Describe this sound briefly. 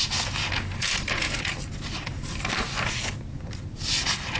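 Paper pages of a book being turned and handled.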